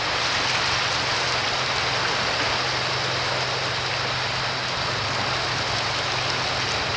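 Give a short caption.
Calm sea washing gently against shoreline rocks in a steady, even wash of water sound, under a constant low hum.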